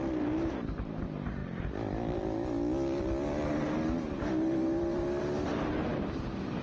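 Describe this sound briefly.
Pit bike's four-stroke single-cylinder engine racing, its pitch rising and falling over and over as the throttle is opened and shut through the corners, with wind rush on the helmet-mounted camera.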